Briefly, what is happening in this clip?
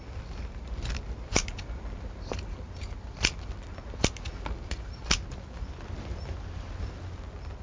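Kitchen scissors snipping pieces of cooked octopus held in metal tongs: a series of about a dozen sharp metallic snips and clicks, spaced irregularly.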